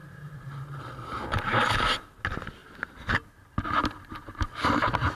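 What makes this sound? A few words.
snowboard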